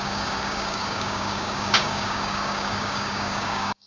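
Oven running, a steady fan hum over a constant low drone, with a single sharp click about two seconds in; the sound cuts off suddenly near the end.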